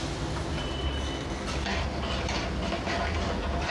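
Metal ladle stirring boiling vermicelli kheer in an aluminium kadhai, giving a few light clicks against the pan over a low steady hum.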